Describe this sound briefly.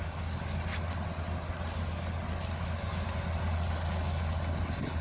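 Diesel engine of a compact track loader running steadily under load while it cuts a trench with a trencher attachment, a constant low drone that grows a little louder as the machine comes closer.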